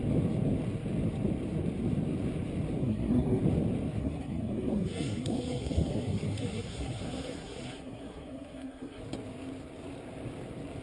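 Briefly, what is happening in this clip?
Wind buffeting the microphone of a chest-mounted action camera on a moving mountain bike, with the rumble of the tyres on pavement.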